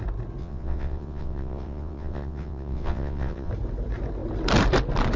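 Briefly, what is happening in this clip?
A car driving on a snowy road, heard from inside the car: a steady low engine and road rumble with scattered small knocks.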